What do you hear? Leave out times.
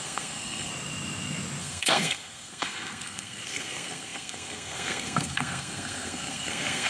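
A bow shot at a whitetail buck.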